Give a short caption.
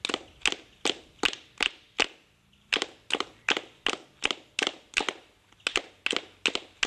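A long series of sharp clicks in rhythm.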